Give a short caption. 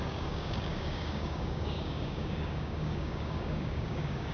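Traffic noise heard from a moving motorcycle through a helmet-mounted microphone: a steady low rumble of engine, tyres on a wet road and wind on the microphone, with cars and motorcycles passing close by.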